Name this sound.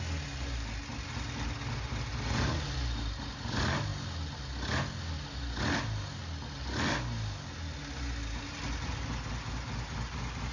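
motorcycle engine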